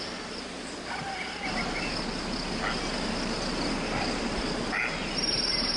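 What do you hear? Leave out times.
Outdoor ambience of insects, crickets trilling steadily and high, with scattered bird chirps and calls.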